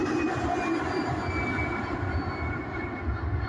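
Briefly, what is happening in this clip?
Airbus A320 jet engines at takeoff thrust as the airliner climbs away.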